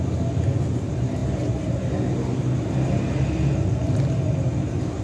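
A steady low rumble of background noise, with no distinct knocks or calls standing out.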